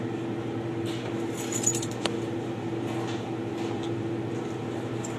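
Dishwasher being opened and its wire dish rack handled: a few light metallic clinks about one and a half seconds in and one sharp click, over a steady low hum.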